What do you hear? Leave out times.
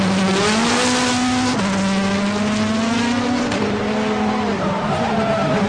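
Hyundai i20 WRC rally car's turbocharged four-cylinder engine held at high revs while the car drifts, tyres squealing on tarmac.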